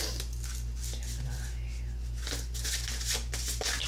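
A deck of oracle cards being shuffled and handled: soft irregular card rustles and flicks, busier in the second half, with a sharper snap near the end. A steady low hum runs underneath.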